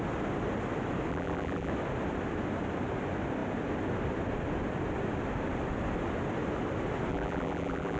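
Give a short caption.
Waterfall rushing in a steady, even roar, very loud.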